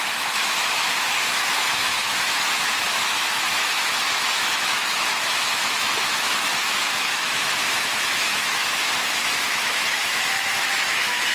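Heavy rain mixed with hail pelting a paved road, a steady, even hiss.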